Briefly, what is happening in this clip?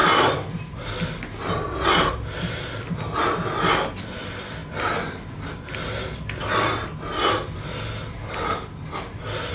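A man breathing hard through a set of kettlebell swings.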